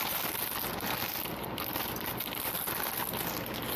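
Plastic packaging crinkling and rustling, with scattered small clicks, as parts are rummaged through.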